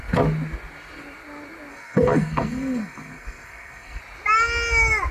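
Two sharp wooden knocks, the louder about two seconds in, as a bamboo post is stood upright in its hole. Near the end, a single high-pitched, drawn-out vocal call lasting under a second.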